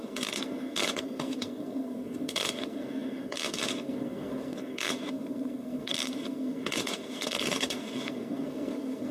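Electric welder tacking a steel patch into a car's rusted-through floor: the arc crackles in about nine short bursts, with one longer run of nearly a second near the end, over a steady low hum.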